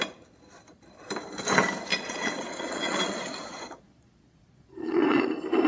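A grating screech in three stretches with short quiet gaps between them; the last, starting about four and a half seconds in, is the loudest.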